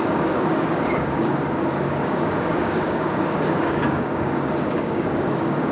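Blacksmith's forge running, the steady rushing noise of its air blast with a faint steady hum, while the iron heats for a forge weld.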